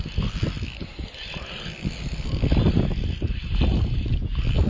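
Spinning reel being wound in, its handle and gears turning, with wind noise on the microphone that grows louder about halfway through.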